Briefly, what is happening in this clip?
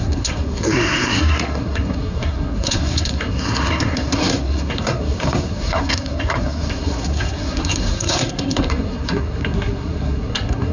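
Gloved hands working on plastic ABS drain fittings under a sink: scattered clicks and knocks with short scraping, rustling passages, over a steady low hum.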